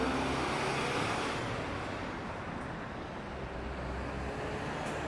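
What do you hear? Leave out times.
Road traffic.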